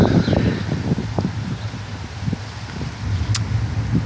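Low rumbling wind and handling noise on the microphone, heaviest in the first second and then easing off, with one short click about three and a half seconds in.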